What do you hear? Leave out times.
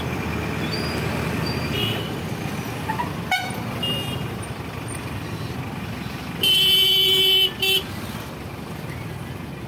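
Horn blasts over a steady bed of traffic noise.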